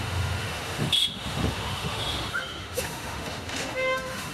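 Street traffic noise, with a vehicle horn tooting briefly near the end and a short high tone about a second in.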